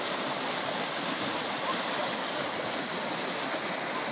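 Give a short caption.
Flash-flood water rushing down a narrow ditch, a steady, even rushing.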